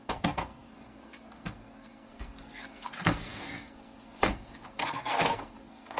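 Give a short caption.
Sony/Tektronix 305 portable oscilloscope being handled and set down on a wooden workbench: a string of irregular knocks, clunks and short scrapes.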